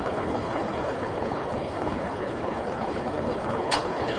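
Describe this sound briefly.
Steady background hiss.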